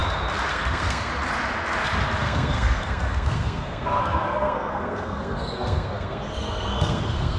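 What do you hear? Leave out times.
Indoor volleyball play in an echoing sports hall.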